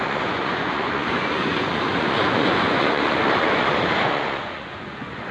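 Surf breaking and washing up the shore, a steady rush that swells through the middle and eases off about four and a half seconds in, with wind buffeting the microphone.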